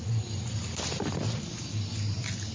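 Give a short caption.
Handling noise from a handheld phone moving among shrub branches: a low rumble with a few sharp clicks.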